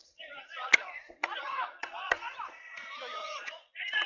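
Footballers' voices calling out on the pitch, one held call near the end, with a few sharp knocks about one and two seconds in.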